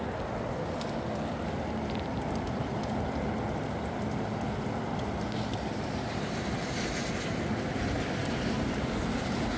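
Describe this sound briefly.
Steady rain falling, with scattered drops pattering and wind in the background.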